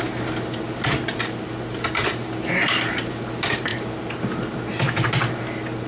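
Scattered keystrokes on a computer keyboard: several separate, fairly quiet key presses about a second apart, over a faint steady hum.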